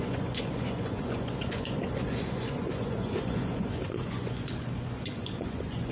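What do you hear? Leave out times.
A metal fork clicking and clinking against a dish while salad is picked up, in scattered clusters of sharp taps, some with a short ringing clink, with quiet chewing of crunchy salad between them.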